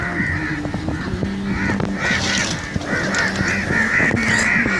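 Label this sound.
bricks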